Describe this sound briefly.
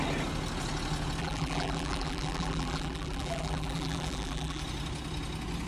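Crawler excavator's diesel engine running as the machine travels.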